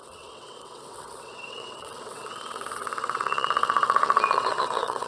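Frog chorus: a short rising chirp repeating about every half second over a fast pulsing trill that swells and grows louder toward the middle.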